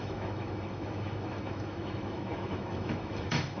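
A steady low kitchen hum with no other activity, then a single sharp knock near the end as a hand reaches to the metal roasting pan.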